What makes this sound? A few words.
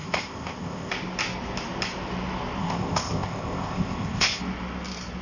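laptop parts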